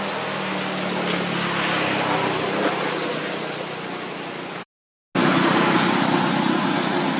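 Steady rushing outdoor background noise with a low hum underneath. It cuts out completely for about half a second around four and a half seconds in, then comes back louder.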